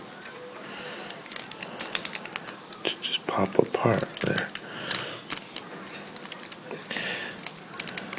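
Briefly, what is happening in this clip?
Thin 3D-printed plastic raft and support material snapping as it is broken off a printed part by hand: an irregular run of small, sharp cracks and clicks.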